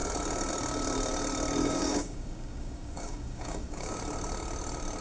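Cordless electric impact wrench hammering a nut tight on a bracket bolt, running for about two seconds and stopping abruptly, then a few shorter, fainter bursts.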